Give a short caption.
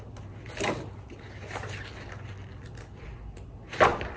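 Pages of a method book being handled and turned: a few short rustles and soft knocks.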